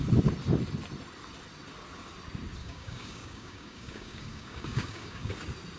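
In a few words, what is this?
wind noise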